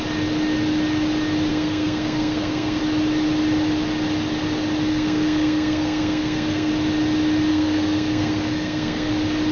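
Canister wet/dry vacuum cleaner running steadily while its floor nozzle is worked over a wooden floor: a constant rushing hiss with a steady motor hum and a faint higher whine.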